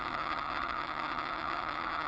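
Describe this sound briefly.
Motorcycle cruising at a steady speed: the engine runs evenly under constant wind and road noise.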